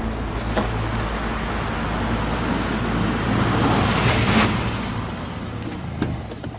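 An SUV driving along a road, engine and tyres on tarmac, growing loudest as it passes close about three and a half to four and a half seconds in, then easing off as it slows to a stop. A couple of sharp clicks near the end.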